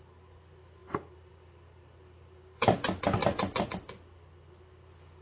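Metal measuring spoon clinking against a stainless steel saucepan: a single tap, then a quick run of about ten sharp clinks over a little more than a second.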